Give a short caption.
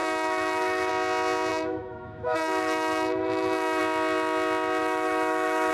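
Diesel locomotive's air horns blowing as the train approaches: four blasts, long, short, long, long, each a chord of several steady notes sounding at once. The engine's low rumble is heard before and after the horn.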